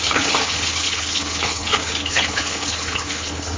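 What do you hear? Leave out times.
Boiled potatoes frying in hot oil in a metal kadhai: a steady sizzle, with scattered clicks and scrapes as a metal spatula turns them against the pan. A low steady hum runs underneath.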